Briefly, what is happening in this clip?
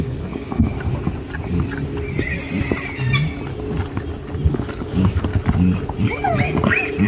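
Pigs grunting softly and irregularly.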